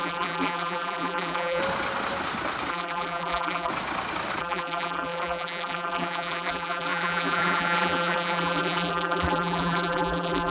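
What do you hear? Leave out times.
Diesel bus engines running as buses move through a bus station, over a steady traffic background.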